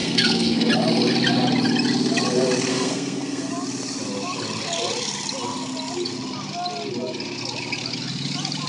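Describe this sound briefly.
M3 Stuart light tank driving past.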